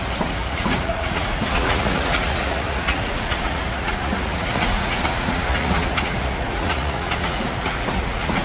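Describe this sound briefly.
Freight train wagons rolling past close by: a steady rumble of steel wheels on the rails, with irregular clicks and clacks as the wheels pass over the track.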